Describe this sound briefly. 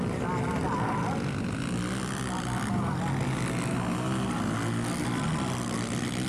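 Several motocross dirt bikes racing, their engines revving with pitch rising and falling again and again as the riders open and close the throttle.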